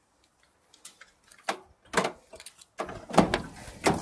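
Vauxhall Tigra's door being unlocked and opened: a few sharp clicks from the handle and lock, then a louder clunk about three and a half seconds in as the latch releases and the door swings open, with more clicks near the end.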